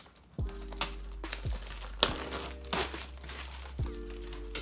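Clear plastic packaging being pulled open and handled, crinkling and tearing in several sharp crackles, the loudest a little past the middle. A steady low backing beat runs underneath from about half a second in.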